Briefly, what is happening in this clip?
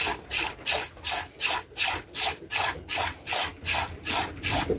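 Hand-milking a goat.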